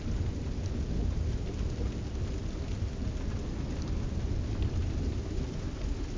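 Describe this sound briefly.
Steady rain falling.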